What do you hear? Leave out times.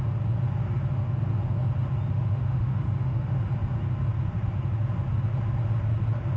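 Steady low rumble with a faint hiss above it, unbroken and unchanging throughout.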